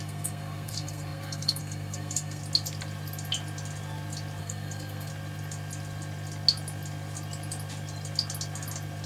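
Steady low hum of aquarium equipment with irregular small drips and plinks of water scattered over it, one sharper drip about six and a half seconds in.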